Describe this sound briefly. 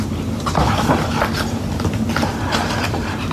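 Page of a picture book being turned and handled.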